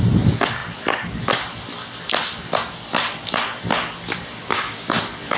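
Running footsteps on a concrete sidewalk: sharp, even footfalls about two and a half a second, with a short break about one and a half seconds in.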